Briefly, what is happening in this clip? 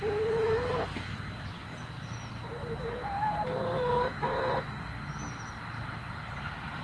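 Domestic hens clucking.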